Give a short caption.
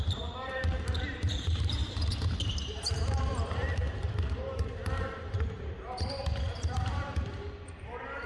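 Basketballs bouncing on a hardwood court in a large gym, with repeated low thumps from dribbling throughout. Players' voices call out indistinctly over them.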